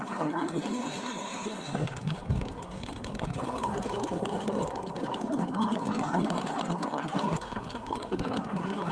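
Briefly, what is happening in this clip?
Scuba diver's regulator breathing underwater: exhaled bubbles rush and gurgle in a steady, swelling wash, with a brief hiss from an inhalation now and then.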